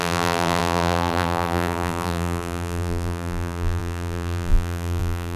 Praça do Landufo Alves Cruz das Almas, BA, Brasil - Pracinha em Frente ao Colegio Landufo Alves
Captação feita com base da disciplina de Som da Docente Marina Mapurunga, professora da Universidade Federal do Recôncavo da Bahia, Campus Centro de Artes Humanidades e Letras. Curso Cinema & Audiovisual. CAPTAÇÃO FOI FEITA COM UM PCM DR 50, na praça do Landufo Alves, com um barulho de um lava jato. EM CRUZ DAS ALMAS-BAHIA